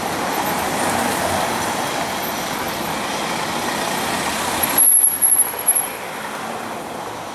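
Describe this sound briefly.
Carris historic tram number 555 running on its street rails among passing cars.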